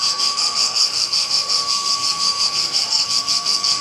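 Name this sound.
cricket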